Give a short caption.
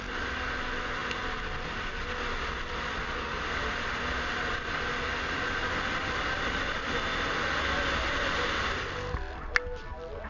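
Can-Am Renegade ATV running under way over a dirt forest track, its engine mixed with heavy wind rumble on the helmet camera's microphone.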